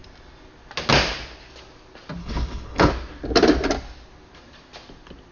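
Two sharp metallic clanks about two seconds apart, each with a brief ring, from hand tools and parts being handled on a metal workbench.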